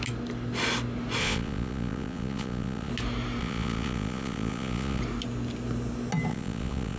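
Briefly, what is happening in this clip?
Cigar being lit with a butane torch lighter.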